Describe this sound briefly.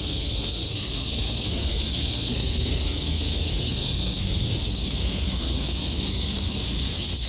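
Cicadas droning in the trees as a steady, high, hissing chorus over a low outdoor rumble.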